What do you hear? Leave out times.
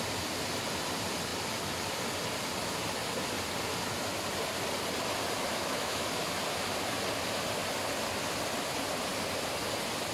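Waterfall.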